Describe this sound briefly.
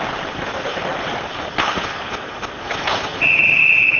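Ice hockey play.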